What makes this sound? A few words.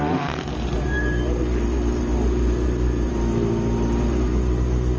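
rally car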